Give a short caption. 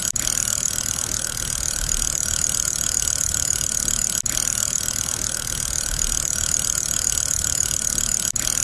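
Steady whirring of a spinning fidget spinner's bearing.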